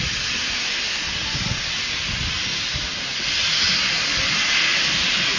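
Steam locomotive hissing steam: a steady hiss that gets louder about three seconds in.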